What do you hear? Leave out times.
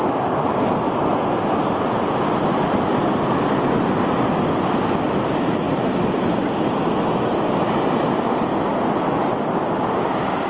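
Ocean surf breaking and washing up a sandy beach, a steady rushing without pause.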